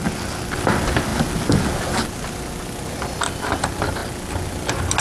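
Scattered light clicks and taps of small metal hardware being handled: a bolt and washers knocking against a metal strut bracket as they are fitted, with a few quick clicks near the end.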